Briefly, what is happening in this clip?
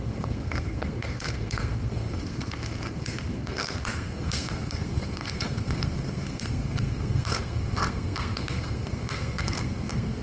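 Metal tweezers scraping and breaking up pressed eyeshadow and blush powder in a plastic makeup compact. The sound is irregular small clicks and crunchy scratches as the powder crumbles and the tips knock against the pans.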